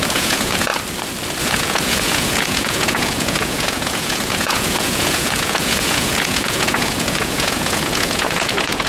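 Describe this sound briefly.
A wooden cabin burning in full flame: a steady rush of fire with frequent sharp crackles and a few louder pops from the burning timber.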